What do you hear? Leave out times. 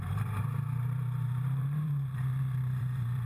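Yamaha Raptor quad bike's single-cylinder engine running steadily under way, its pitch rising and falling a little with the throttle.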